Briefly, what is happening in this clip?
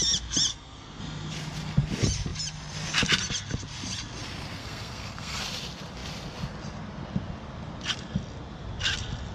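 Castle 3850kv brushless motor of an RC rock racer whining in short bursts of throttle, rising in pitch a few times, with scattered knocks and clatter as the truck's tyres and chassis bump over wooden slats.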